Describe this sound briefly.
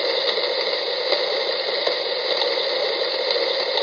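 Rain falling steadily, an even hiss of many drops with no let-up.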